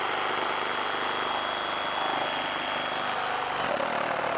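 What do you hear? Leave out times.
FLEX 24V cordless reciprocating saw with a bimetal demolition blade, in orbital mode, cutting through a wooden beam.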